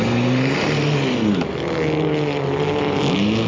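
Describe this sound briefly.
Engines of several folkrace cars at full throttle on a dirt track, overlapping, their pitch climbing and dropping again and again as the drivers accelerate, lift and shift gear.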